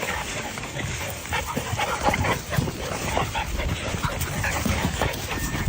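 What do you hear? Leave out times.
Puppies panting and scuffling in the grass close by, with many soft short scrapes and rustles.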